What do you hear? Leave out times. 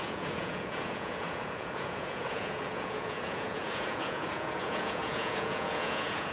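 BNSF double-stack intermodal train passing close by, its loaded container well cars rolling steadily on the rails with the continuous noise of steel wheels on track.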